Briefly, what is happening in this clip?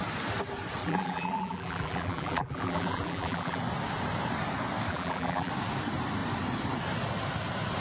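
Mountain stream rushing over rocks: a steady, dense hiss of running water that drops out briefly a few times.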